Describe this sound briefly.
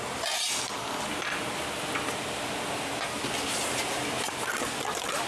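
Sheet-metal patch panel being rolled back and forth through an English wheel, smoothing out the hammer marks in the panel.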